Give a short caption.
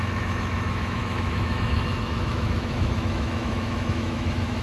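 Kenworth T270 rollback tow truck's 300-horsepower PACCAR diesel engine idling steadily.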